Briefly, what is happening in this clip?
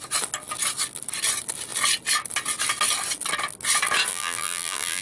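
Magnesium swarf being stirred and scraped around a small metal tin with a tool as it burns.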